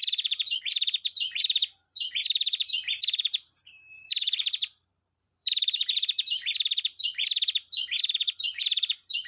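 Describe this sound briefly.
Female prinia (prenjak) giving its long 'tir' call.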